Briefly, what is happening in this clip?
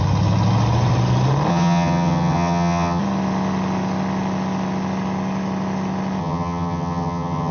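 Two Camaro drag cars' engines idling with a low, rapid pulsing at the starting line.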